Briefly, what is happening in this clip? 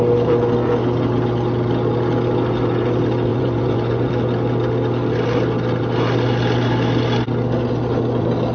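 Benchtop drill press motor running steadily while a 3/32-inch pilot bit drills through a solid stainless steel bolt release button lubricated with cutting oil.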